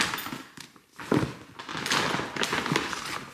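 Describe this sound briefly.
Handling noises.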